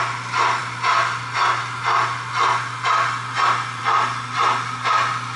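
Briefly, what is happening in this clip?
Sound-equipped model steam locomotive on a Märklin layout: a brief hiss of steam, a short whistle blast.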